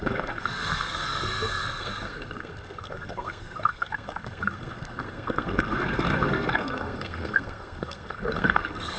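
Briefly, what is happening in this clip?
A scuba diver breathing through a regulator underwater.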